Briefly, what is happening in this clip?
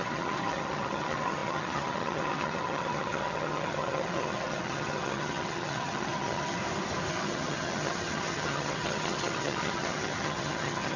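Van Dam 520 round cup printing machine running.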